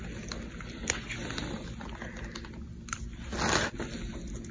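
Nearly quiet procedure room with a few faint clicks from surgical instruments handling the wound, a sharp one about a second in, and a short hissing noise about three and a half seconds in.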